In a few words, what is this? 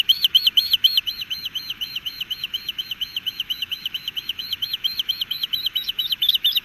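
osprey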